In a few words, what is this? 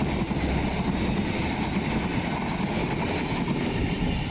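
train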